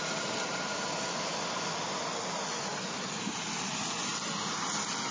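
Combine harvester engine running steadily: an even, unchanging mechanical drone.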